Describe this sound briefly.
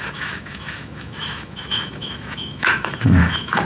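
Steel putty knife scraping wet joint compound along the profile of a gypsum cornice corner joint, in short intermittent strokes that clean off the excess.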